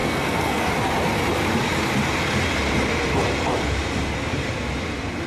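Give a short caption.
Diesel railcar pulling away from a station platform.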